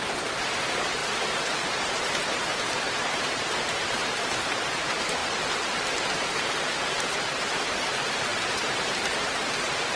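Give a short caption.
Steady rain falling on a garden koi pond, an even hiss with a few sharp ticks of single drops landing close by.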